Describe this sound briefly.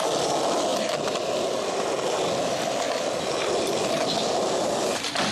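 Skateboard wheels rolling steadily over a concrete skatepark surface.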